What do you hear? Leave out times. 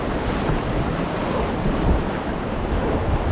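Whitewater kayak running a river rapid: a steady, loud rush of churning water splashing around the boat.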